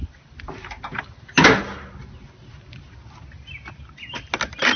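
A single sharp knock about one and a half seconds in, then a burst of clattering and rattling near the end, from handling at a fence gate. A few faint bird chirps in between.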